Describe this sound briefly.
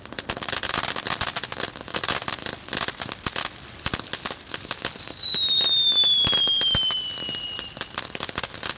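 Noisy Niagara ground fountain firework burning, throwing sparks with dense, continuous crackling that swells and eases several times.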